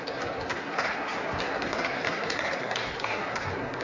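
Scattered applause from a small audience following a speech.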